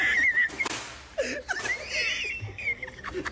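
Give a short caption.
Laughter.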